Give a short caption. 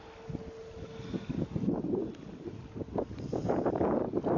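Strong wind buffeting the camera microphone in gusts.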